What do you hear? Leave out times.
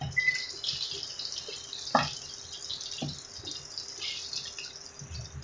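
Breaded eggplant sticks deep-frying in hot oil in a frying pan: a steady sizzle and crackle that swells a few times, with scattered knocks of a wooden spatula against the pan.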